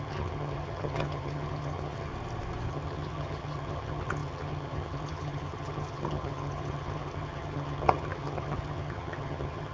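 A steady low hum and hiss, with faint scattered clicks and small splashes as pet rats wade in a shallow tray of water and fish out peas. One sharp click about eight seconds in.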